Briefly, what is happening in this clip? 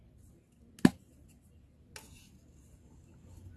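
Sharp clicks and knocks of a metal spatula and plastic putty containers being handled on a workbench.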